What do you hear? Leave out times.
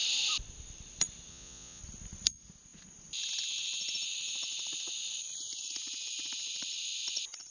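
A steady, high-pitched chorus of insects from the surrounding bush, jumping in level at edits.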